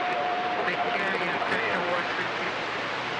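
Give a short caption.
Cobra 2000 CB base radio receiving channel 28.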